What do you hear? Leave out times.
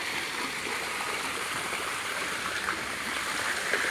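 A small fountain jet spraying and splashing steadily back into its pond.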